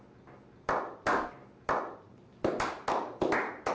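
A slow clap: single hand claps about a second apart, each ringing out in an echo, quickening in the last second or so into faster clapping by several people.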